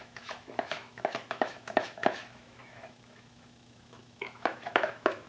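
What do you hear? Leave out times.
A spoon scraping and tapping inside a plastic tub of sour cream, with wet mouth sounds of eating, in irregular clusters of short clicks.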